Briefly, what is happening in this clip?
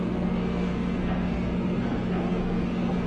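Large party fishing boat's engine running with a steady, unchanging low hum.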